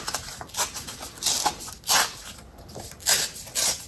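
Folded printer-paper pages being torn by hand: a string of short papery rips and rustles.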